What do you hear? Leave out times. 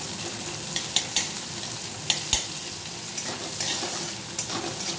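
Chopped onions sizzling in a little oil in a metal kadai, stirred with a metal spatula that scrapes and clicks against the pan at irregular intervals.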